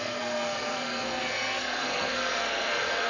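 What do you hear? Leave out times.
Cordless drill running in three bursts.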